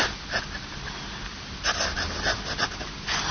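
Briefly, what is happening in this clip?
Black ink pen scratching faintly across paper in quick, short sketching strokes.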